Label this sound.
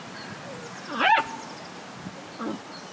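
dog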